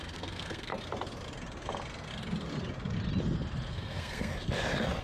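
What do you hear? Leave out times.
Wind rumbling on the microphone.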